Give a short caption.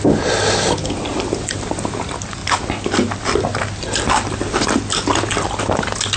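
Close-up eating sounds of people chewing mouthfuls of fufu with efo riro soup and goat meat: an irregular run of short, wet mouth clicks and smacks as they bite and chew.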